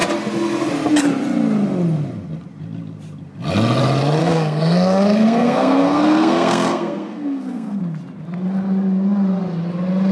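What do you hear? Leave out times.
Straight-piped 2005 BMW 645i (E63) V8 exhaust revving in long climbs and drops, the engine note rising and falling several times.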